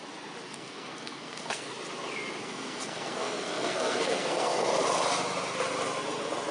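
A vehicle passing by: a broad rush of noise that swells from about three seconds in, peaks past the middle and fades away. A single sharp click sounds about one and a half seconds in.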